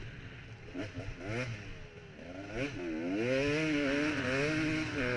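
Motocross bike engine heard from an onboard camera. There is a thud just after the start, then the engine runs mostly off the throttle with short blips. About three seconds in it is opened up and revs hard, its pitch rising and falling, with wind rushing over the microphone.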